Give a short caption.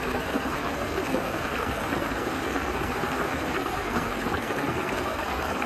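Small partly frozen stream running steadily over rocks and between shelves of ice: a constant babbling rush of water with no pauses.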